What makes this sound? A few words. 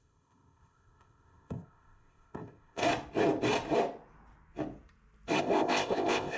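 hand saw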